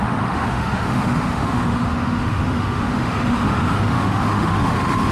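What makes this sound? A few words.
metro train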